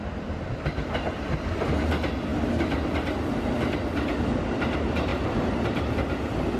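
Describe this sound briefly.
Sanyo Electric Railway electric train passing at speed, its wheels clacking over the rail joints in a quick repeating rhythm over a steady rumble.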